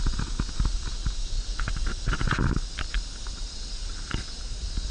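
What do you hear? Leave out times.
Footsteps on a dirt path and small clicks and knocks from a handheld camera on the move.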